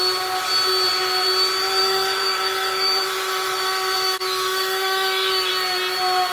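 Electric random orbital sander running steadily with a whine, its 120-grit paper sanding the white paint off the fibreglass of a surfboard around the fin box. A momentary dip about four seconds in.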